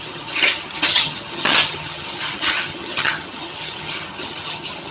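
Shiny red gift wrap crinkling by hand as a round present is unwrapped: several short crackles, the loudest about a third of the way in.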